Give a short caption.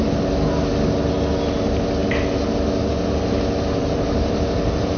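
Steady machine hum at a fixed pitch.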